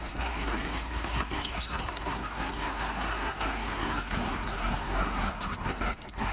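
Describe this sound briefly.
Small crawler bulldozer's diesel engine running steadily under load as the blade pushes soil and burnt brush.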